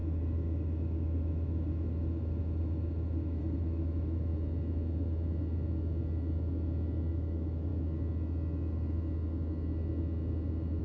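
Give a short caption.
Cabin noise of a Boeing 737-800 in climb, heard from a window seat over the wing: the steady drone of its CFM56-7B turbofans, a deep low rumble with several thin steady whining tones over it, unchanging throughout.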